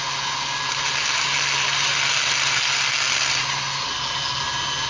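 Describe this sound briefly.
Foredom flex-shaft rotary tool with a carbide burr enlarging the bolt holes of an exhaust gasket.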